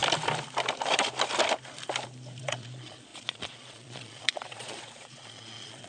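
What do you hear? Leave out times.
Tonka toy front loader's bucket scraping and crunching through dirt and gravel in repeated bursts, with a steady low hum in the background that comes and goes.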